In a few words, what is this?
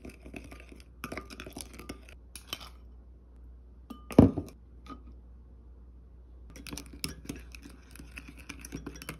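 frying food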